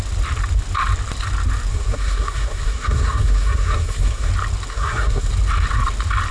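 Irregular crunching steps on a gravel path, over a steady low rumble of wind on the microphone.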